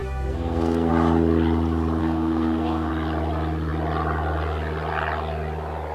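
An engine running with a steady low drone, slowly growing quieter.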